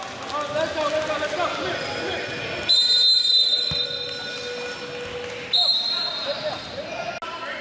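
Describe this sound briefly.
A youth basketball game in a gym: a ball bouncing on the hardwood floor, voices of players and spectators echoing in the hall, and several short high-pitched sneaker squeaks.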